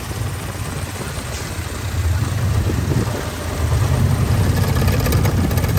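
Low, rough engine rumble of a slow-moving off-road vehicle, getting louder about four seconds in.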